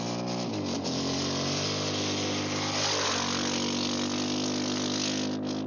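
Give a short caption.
A rally car's engine running hard.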